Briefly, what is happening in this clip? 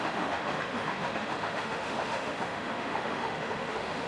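Freight train of centerbeam flatcars and boxcars rolling past.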